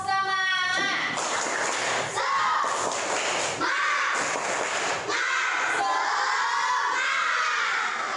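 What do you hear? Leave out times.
A class of young children chanting and shouting loudly together, the voices rising and falling in pitch.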